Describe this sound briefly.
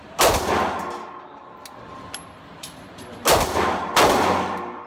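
Kimber 1911-style pistol firing a long string of shots, about eighteen at uneven intervals, sometimes two in quick succession, each crack ringing on in the reverberant indoor range.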